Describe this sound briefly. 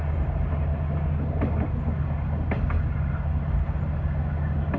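Diesel railcar running along the line, heard from the driver's cab, with wheels clicking over rail joints.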